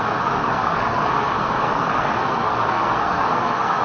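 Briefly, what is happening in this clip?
Steady, even rushing hiss with no breaks or separate events.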